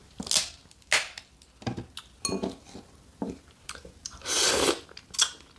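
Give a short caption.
Snow crab leg shells cracked and peeled apart by hand, with many short, irregular crackles and snaps, and eating sounds from the mouth in between.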